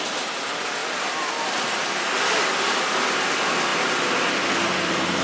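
Inside an old bus with its windows open, driving fast up a winding hill road: a steady rush of wind and road noise over the running engine. Near the end the engine's low drone comes up as it labours on the climb, not pulling well.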